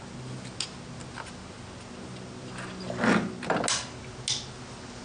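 Sharp clicks and a short metallic rasp from a click-type torque wrench on an extension and spark plug socket, tightening a new spark plug into the cylinder head. The clicks are scattered, with the loudest about four seconds in.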